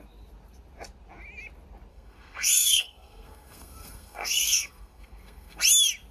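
Very young lynx kitten crying: three loud, high-pitched calls, each rising then falling, about a second and a half apart, with a fourth starting right at the end.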